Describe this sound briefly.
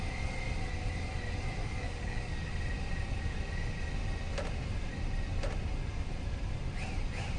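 Motorcycle engine running steadily at cruising speed.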